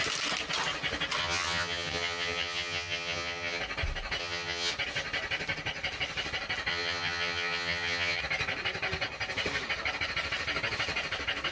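A flat-faced (brachycephalic) dog panting hard and fast in a steady rhythm, out of breath after a walk.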